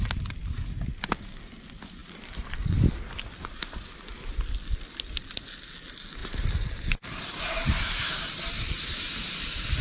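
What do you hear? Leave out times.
Food frying in hot oil in a cast-iron skillet, a steady sizzle.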